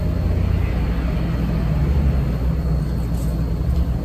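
Steady low background rumble with a faint hiss; no distinct event stands out.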